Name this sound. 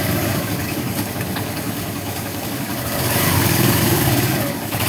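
vehicle engine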